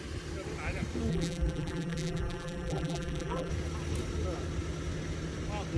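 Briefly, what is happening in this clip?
An engine running steadily at low speed, a constant low hum, with faint distant voices over it.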